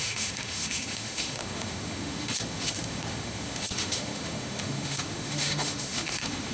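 Hands pressing and smoothing vinyl leatherette onto a glued rail, with faint crackles and two sharp clicks, one about a third of the way through and a louder one just past halfway, over a low steady hum.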